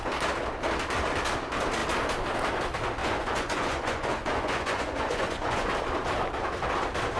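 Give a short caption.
Heavy rain pouring down, a dense, steady, really loud patter of drops.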